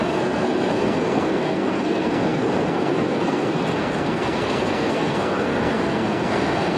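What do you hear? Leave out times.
Freight train cars (covered hoppers, tank cars and boxcars) rolling past.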